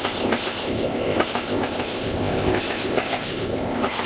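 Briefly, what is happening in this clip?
Freight train tank wagons rolling past close by: a steady rumble of steel wheels on the rails, with the clickety-clack of wheels over rail joints.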